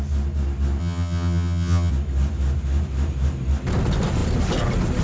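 Cable car gondola riding along the haul rope with a steady low hum inside the cabin. About four seconds in, the sound turns to a rough rumble and clatter of rapid clicks as the gondola passes over a support tower's sheave rollers.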